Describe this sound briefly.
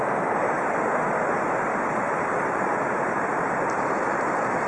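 Steady, even wash of distant city road traffic, with no single vehicle standing out.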